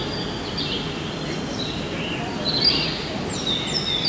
Tankwa Town, Northern Cape, South Africa - The Union Burn
An ambisonic-binaural downmix from a Fire Ranger's perspective; the Burning of the art piece The Union, at Afrikaburn 2019